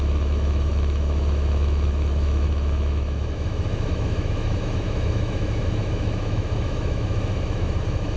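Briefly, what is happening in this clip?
Socata TB9 Tampico's four-cylinder Lycoming piston engine and propeller running steadily, a loud low drone heard inside the cockpit while the aircraft flies the circuit to land.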